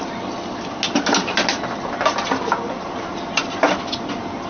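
A few light, sharp clicks and taps: a quick run of them about a second in, another in the middle, and a pair near the end.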